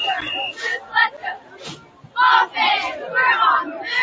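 Spectators at a football game shouting and calling out, loudest in one shout about two and a half seconds in.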